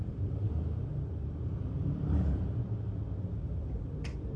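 Low rumble of a distant fireworks display that swells briefly about two seconds in. There is one sharp click near the end.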